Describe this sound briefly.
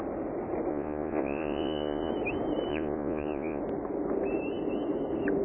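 Falcon chick's thin, high begging calls during a feeding: about five drawn-out whistles, each ending in a quick downward drop, over a steady hiss of microphone noise.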